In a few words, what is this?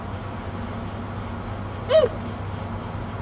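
dog whistle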